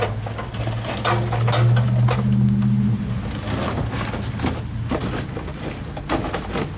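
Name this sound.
charcoal briquettes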